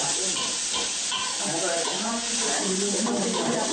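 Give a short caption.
Food sizzling in a hot pan while it is stirred and tossed with a spatula, with scraping and clicks of the utensil against the pan.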